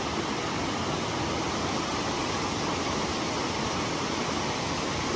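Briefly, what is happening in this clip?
Creek water rushing steadily over a small cascade and shallow rocky riffle.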